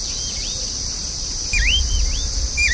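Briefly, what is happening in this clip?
Green-backed becard calling.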